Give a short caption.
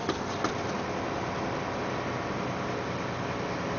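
Steady engine and road noise heard from inside a moving truck's cab.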